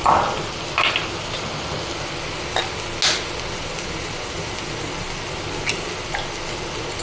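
Eggs being cracked by tapping the shells with a steel spoon: a few short, sharp taps, the loudest about three seconds in. A low, steady sizzle of mushrooms frying in a pan on a gas stove runs underneath.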